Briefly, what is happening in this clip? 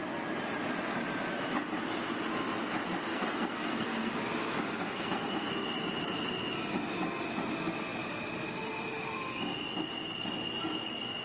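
R160 subway train pulling into an underground station and braking to a stop.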